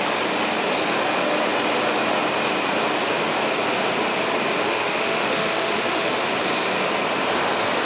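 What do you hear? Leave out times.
Steady loud fan noise from cooling equipment, with a faint high whine held throughout and a few faint ticks.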